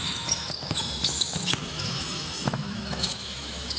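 Basketball game in play: a ball bouncing on the court roughly once a second, with short high sneaker squeaks between the bounces.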